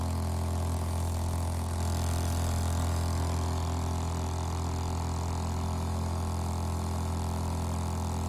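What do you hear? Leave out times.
ATV sprayer pump running with a steady drone while the spray wand hisses out a fine mist of algaecide.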